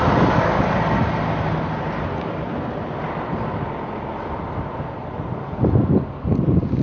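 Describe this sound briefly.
A truck driving past close by.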